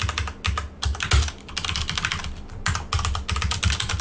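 Typing on a computer keyboard: a quick, uneven run of key clicks, with one louder stroke about a second in.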